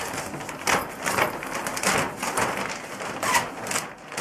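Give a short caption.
Heavy 6 mil polyethylene sheeting crinkling and rustling in irregular crackles as an adhesive zipper is worked along it.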